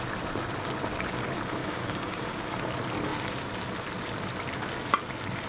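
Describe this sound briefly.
Tomato sauce with oil and pepper paste sizzling and bubbling steadily in a frying pan while boiled bulgur köfte are tipped in from a glass dish. A few soft knocks come through the hiss.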